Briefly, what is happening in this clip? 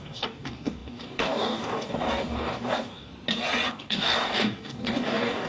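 Flat spatula scraping and stirring a thick gravy around a nonstick kadai in repeated rasping strokes. The constant stirring keeps the cashew and poppy-seed paste from catching on the bottom of the pan.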